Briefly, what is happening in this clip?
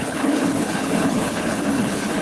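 Rotary veneer-peeling lathe turning a log.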